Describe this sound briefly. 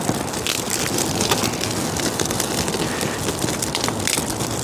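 Kindling fire of spruce twigs and small dead maple pieces burning hard in a folding camp stove, crackling steadily with a few sharp pops.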